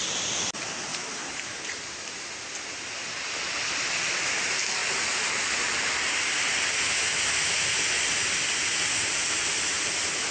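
Sea surf washing on a rocky shore: a steady rushing noise that grows louder about three and a half seconds in.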